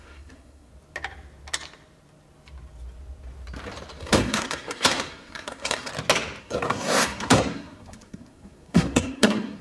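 Knocks, rattles and clunks of a hard-shell aluminium equipment case being handled, closed and moved off a table, busiest through the middle, with two sharp knocks near the end.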